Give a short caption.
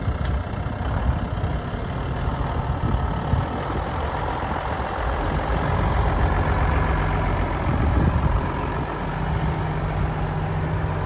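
Diesel engine of a Mercedes-Benz Unimog drilling-rig truck running at low revs as it drives slowly onto a grass plot.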